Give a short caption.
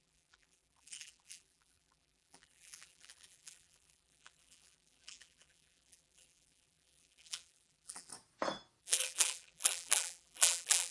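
Metal parts of a Franklin electric motor being taken apart by hand: scattered small metallic clicks.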